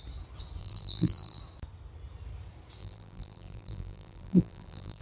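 Birds chirping in a high, continuous trill that stops abruptly about one and a half seconds in, then quiet garden ambience. A short sharp click comes near the end.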